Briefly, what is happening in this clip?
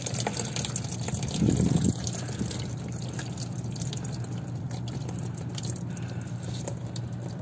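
Engine coolant pouring out of the engine block's open freeze plug hole and splashing down, a steady gush that eases toward a trickle as the block drains.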